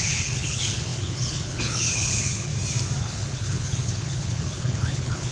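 Outdoor ambience: a steady low rumble with two short spells of high chirping calls, about half a second in and again about two seconds in.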